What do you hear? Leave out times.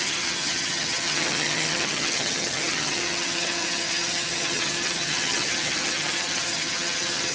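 Industrial vertical band saw resawing timber planks: a steady machine hum and rasp of the blade through wood, its pitch sagging briefly and recovering several times as boards are pushed into the cut.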